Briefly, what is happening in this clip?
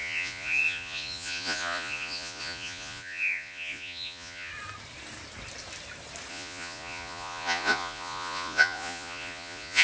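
Wooden spoon knocking and scraping inside a wooden butter churn as fresh, wet butter is scooped out through its side hole: scattered sharp clacks among wet, sloshing sounds. Birds chirp briefly now and then.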